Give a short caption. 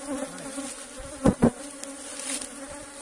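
A mass of honeybees buzzing around an opened hive, a steady, even hum. Scattered knocks and clicks from the hive parts being handled sound over it.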